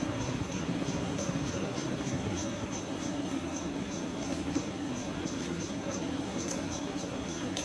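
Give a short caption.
A motor scooter rides up and idles.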